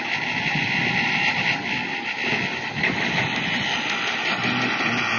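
Steady engine and machinery noise with a low drone that comes and goes in the second half, and a single sharp click about three seconds in.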